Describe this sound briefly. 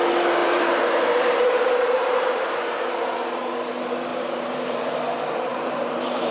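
Class 91 electric locomotive 91111 passing close at speed at the head of a passenger train.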